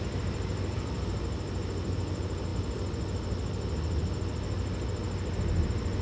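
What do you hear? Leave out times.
Low rumble of a passing motor vehicle.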